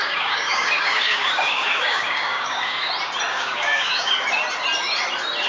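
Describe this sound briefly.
Many songbirds singing at once in a dense, overlapping chorus of chirps and whistles, among them a white-rumped shama in its cage.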